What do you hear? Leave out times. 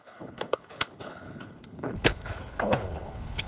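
Shotgun shots at high driven game: a quick scatter of reports, some faint and distant, some close.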